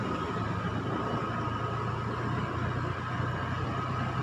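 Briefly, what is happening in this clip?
Motorcycle engine running steadily while riding, with a steady low hum and road and wind noise.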